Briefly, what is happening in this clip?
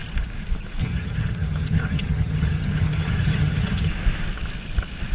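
Mountain bike rattling and rumbling as it is ridden over a rough dirt trail and steps.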